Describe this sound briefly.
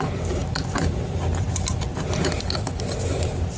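Plastic Mega Bloks construction bricks clicking and tapping as a figure is pressed onto a brick stand plate: a few separate sharp clicks.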